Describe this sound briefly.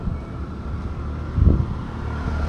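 Road traffic: vehicles passing one after another, about five passes that swell and fade over a steady low engine rumble.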